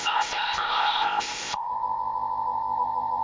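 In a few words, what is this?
test tone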